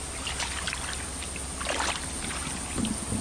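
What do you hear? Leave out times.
Shallow muddy water splashing and sloshing as a person wades and sweeps her hands through it, groping for fish by hand.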